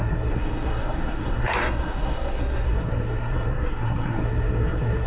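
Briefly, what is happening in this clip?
Running sound inside an 811 series electric train car with outer-fan traction motors: a steady low rumble and hum of wheels on rail.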